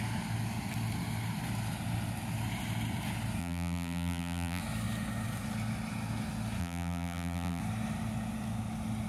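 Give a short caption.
John Deere 6620 combine harvesting corn.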